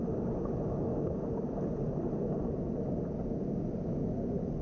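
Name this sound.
water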